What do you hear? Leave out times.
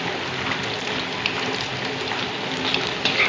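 Instant-noodle fritters deep-frying in hot oil in a wok: a steady sizzle, with a metal spatula scraping and clicking against the wok a few times as the fritters are turned.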